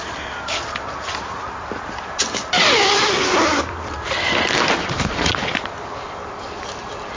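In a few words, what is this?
plastic sheeting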